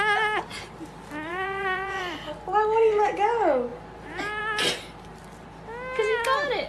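Kitten meowing over and over: about six drawn-out meows, the first wavering in pitch and the rest rising and falling. There is a single sharp click a little past the middle.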